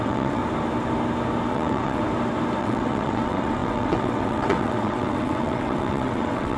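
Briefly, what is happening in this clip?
Poreba TPK-80/3M heavy engine lathe running under power, a steady hum with several fixed tones.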